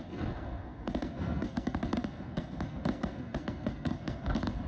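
Aerial firework shells bursting overhead: one sharp bang, then from about a second in a rapid, irregular volley of sharp bangs, about five a second, that stops shortly before the end.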